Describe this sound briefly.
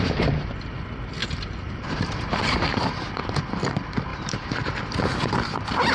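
Nylon backpack being opened and unpacked by hand: plastic strap buckles clicking and webbing being pulled.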